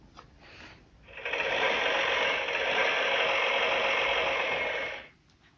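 Sound chip of a children's noisy board book playing a tractor engine effect through its small speaker. The engine noise is steady and comes in about one and a half seconds in, runs for about four seconds, then cuts off sharply.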